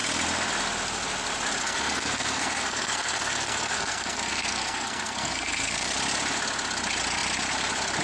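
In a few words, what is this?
tractor engine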